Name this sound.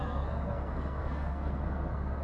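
vehicle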